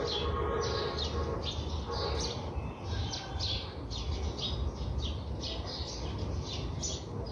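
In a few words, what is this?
birds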